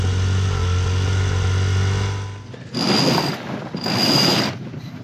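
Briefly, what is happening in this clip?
Outboard motor of the towing dinghy running steadily.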